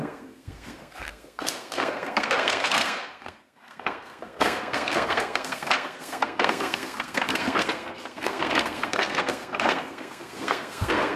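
Paper shopping bag rustling and crinkling in bursts as it is handled and a folded blanket is pulled out of it, with a short pause about three and a half seconds in.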